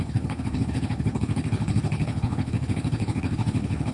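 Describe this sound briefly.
1972 Honda CL350's air-cooled parallel-twin engine idling steadily with a fast, even exhaust pulse, warming up after a cold start.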